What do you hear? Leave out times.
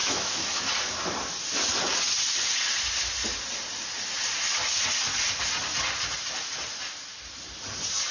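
Pressure washer jet spraying a car body.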